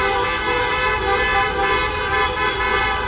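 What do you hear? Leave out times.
Many car horns honking at once at several pitches, held and overlapping in a continuous din over the low rumble of traffic: a honking protest of cars.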